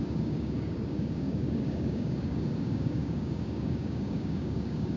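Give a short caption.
Steady low rumble inside an airliner's passenger cabin in flight: engine and airflow noise, even and unbroken.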